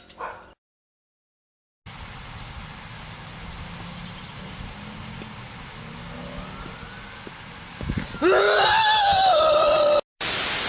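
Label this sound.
static noise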